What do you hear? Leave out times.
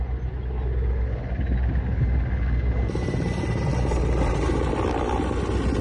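Firefighting helicopter carrying a slung water bucket flying over, its rotors and engines making a steady loud drone.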